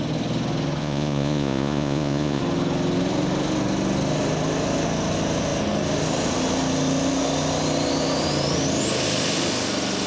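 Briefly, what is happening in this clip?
Mack semi truck's diesel engine working hard under full load as it pulls the sled.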